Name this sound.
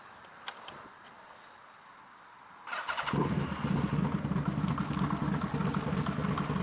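motorcycle engine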